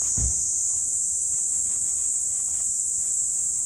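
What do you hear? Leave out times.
A steady high insect drone.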